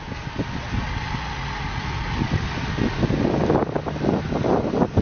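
Engine of a heavy articulated six-wheeled swamp vehicle running steadily as it crawls through bog mud. An uneven rushing noise grows louder from about three and a half seconds in.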